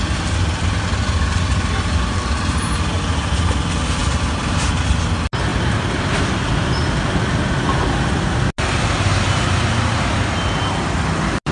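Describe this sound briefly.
Cleaver chopping meat on a wooden block: a run of about six quick strikes.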